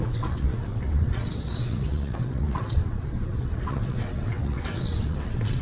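Small birds chirping a few short times in the background, about one and a half seconds in and again about five seconds in, over a steady low hum and a few faint ticks.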